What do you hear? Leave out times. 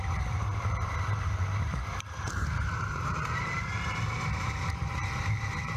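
Electric bike motor whining. Its pitch slides down and back up several times as the bike's speed changes, over a steady low rumble of wind and road on the camera microphone.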